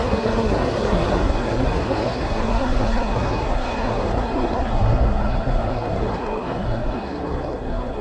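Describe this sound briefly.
CSX freight train rolling past, its cars' steel wheels running steadily over the rails.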